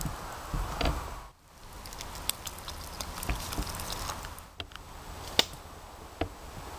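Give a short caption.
Small wood campfire crackling with scattered sharp pops and cracks.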